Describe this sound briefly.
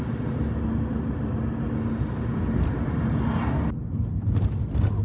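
Steady low rumble of a moving vehicle.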